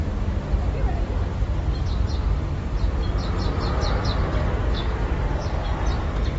In the square, in front of the temple, Birds singing, Small village
Zoom H2n MS +XY